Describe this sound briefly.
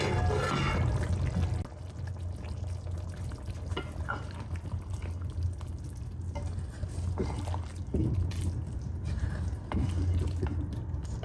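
A pot of chicken gravy simmering.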